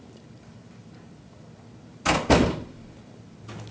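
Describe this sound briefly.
A microphone being handled while its fault is worked on.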